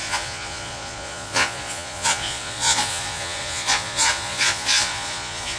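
A utensil stirring and scraping shaved steak and peppers around a granite-coated nonstick pan, about eight short scrapes at uneven intervals, over a faint sizzle of the meat cooking.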